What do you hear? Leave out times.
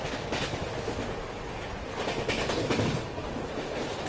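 Express passenger train running at speed, heard from the side of a moving coach: steady rushing wind and rolling noise with wheels knocking over rail joints.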